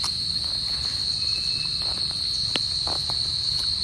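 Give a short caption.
Steady, high-pitched drone of an insect chorus, with a few faint clicks and ticks over a low rumble.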